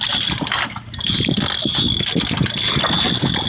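A spinning reel being worked under heavy load on a big fish, giving irregular clicks and knocks, over water and wind noise.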